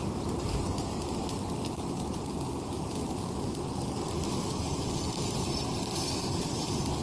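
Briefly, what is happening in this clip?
Charcoal forge fire burning under a steady air blast, a constant low rushing noise with light crackles, as a machete blade heats for hardening.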